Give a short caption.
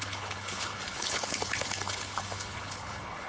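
A wet dog climbing out of a swimming pool up the steps onto a wooden deck: water dripping and splattering off its coat.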